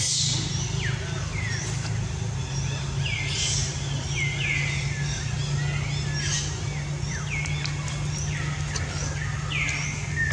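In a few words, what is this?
bird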